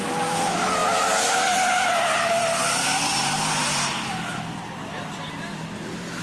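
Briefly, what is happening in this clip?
Track-day cars taking a corner one after another, engines revving and tyres squealing as they slide through. There are three loud passes.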